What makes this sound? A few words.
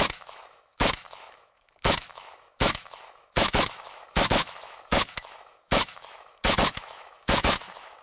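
rifle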